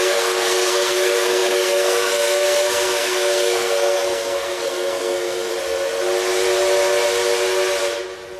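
NSW 59 class steam locomotive 5917's chime whistle held in one long chord of several notes over a steam hiss, cutting off about seven and a half seconds in.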